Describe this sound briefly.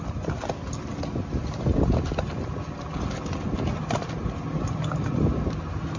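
Scissors snipping and cardboard and wire mesh rustling and clicking as a cardboard shipping crate of doves is cut open by hand.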